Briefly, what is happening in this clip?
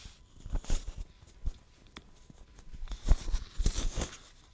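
Handling noises from hands working on a diamond painting canvas: scattered taps and short rustling scrapes.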